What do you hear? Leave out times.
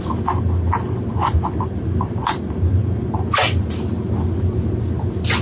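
A paintbrush scrubbing and dabbing paint over a textured canvas of rice paper and embedded straw: a run of short scratchy strokes.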